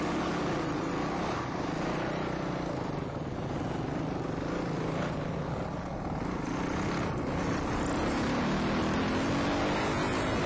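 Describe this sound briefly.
Dirt bike engine running hard, heard close from the rider's helmet. Its pitch climbs and drops as the throttle is worked.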